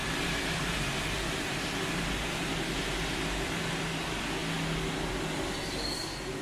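Paris Métro train running into the station behind platform screen doors: a steady rumble with a low motor hum, and thin high-pitched squeals starting near the end.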